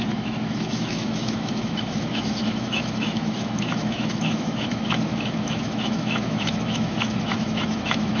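Ratcheting wrench clicking as it turns a brake caliper rewind tool, screwing the rear caliper piston back into its bore. The clicks come in quick, regular runs through the middle, over a steady low hum.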